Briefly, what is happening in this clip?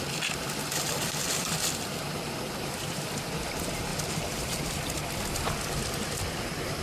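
Steady outdoor background noise, an even rushing hiss with no clear source.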